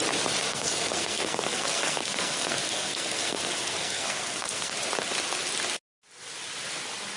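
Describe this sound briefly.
Rain falling on forest leaves, with many separate drops ticking close by over a steady patter.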